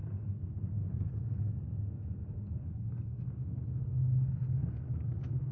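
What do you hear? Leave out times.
Inside the cabin of a 2015 Jeep Cherokee with the 2.4 L MultiAir four-cylinder, driving down a rough dirt street: a steady low engine and road rumble that slowly grows louder, with scattered light knocks from the bumps.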